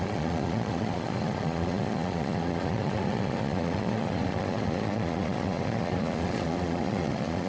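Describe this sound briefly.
Inside the cab of a loaded truck: steady diesel engine and road noise as it descends a steep mountain road.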